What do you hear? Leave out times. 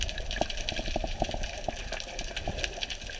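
Underwater sea ambience in shallow water just below the surface.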